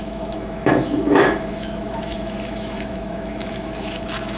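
Kitchen utensil knocking twice against a mixing bowl about a second in, half a second apart, the second knock louder, while ingredients are added to the meat; a faint steady hum runs underneath.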